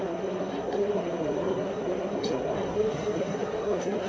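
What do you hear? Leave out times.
Steady hum of a forge running.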